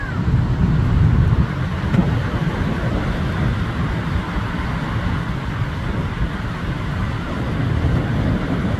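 Steady rush of churning water from a dam's outflow, with wind gusting on the microphone as a heavy, uneven low rumble.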